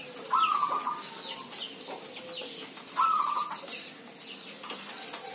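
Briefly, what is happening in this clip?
Several caged zebra doves cooing back and forth.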